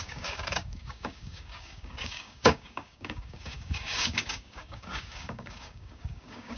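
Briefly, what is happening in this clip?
Corrugated cardboard shipping box being opened by hand: the perforated pull strip tearing away, flaps scraping and rustling, and the shoe box inside being slid and lifted out. Irregular rustles and scrapes throughout, with several sharper tearing or knocking sounds.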